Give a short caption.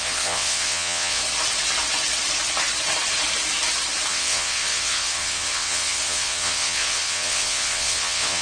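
Duck pieces deep-frying in hot oil in a pan, a steady sizzle with fine crackles, while they are fried until browned.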